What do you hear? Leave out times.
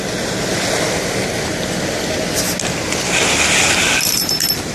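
Baitcasting reel being handled while casting and retrieving a lure: a few clusters of sharp metallic clicks and short whirrs, over steady wind and water noise.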